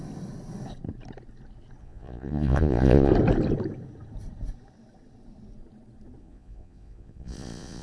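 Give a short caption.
A scuba diver breathing through a regulator underwater, about five breaths. Each is a short high hiss of inhaling through the demand valve.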